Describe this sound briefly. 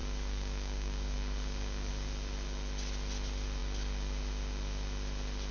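Steady electrical hum and hiss on the sound feed.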